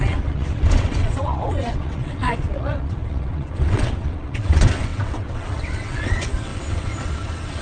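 Steady low engine and road rumble of a city bus on the move, heard from inside the cabin, with a short rising whine near the end.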